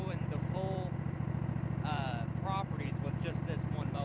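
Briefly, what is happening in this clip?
A Cub Cadet RZL zero-turn mower's engine running steadily at full throttle.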